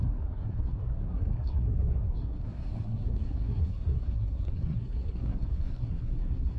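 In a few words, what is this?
wind noise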